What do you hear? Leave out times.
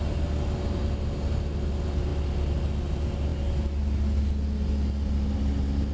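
Cabin noise of a Cessna 172SP in flight on approach: its Lycoming IO-360 four-cylinder engine and propeller droning steadily, with a deep hum under a few steady tones that drift slightly in pitch.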